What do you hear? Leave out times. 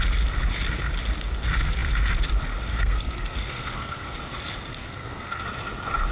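Storm wind gusting and buffeting the microphone in surges, over a steady hiss of wind.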